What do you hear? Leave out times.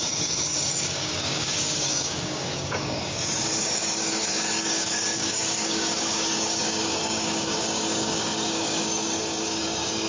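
Handheld angle grinder grinding a steel wheel rim as it turns in a lathe, a hissing, scraping grind in several passes with short lulls between them.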